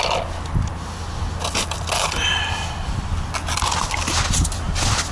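Irregular crunching and scraping on snow-covered ice, with wind rumbling on the microphone.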